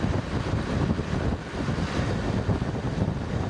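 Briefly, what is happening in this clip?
Wind buffeting a microphone held out of the window of a moving Class 121 diesel railcar, over the steady rumble of the railcar running along the track.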